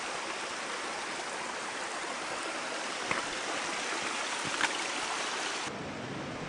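Small stream of water running over stones, a steady rushing hiss, with two sharp knocks of footsteps on the wet rocks about three and four and a half seconds in.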